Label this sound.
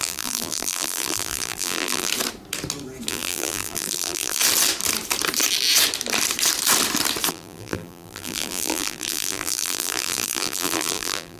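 card pack wrapper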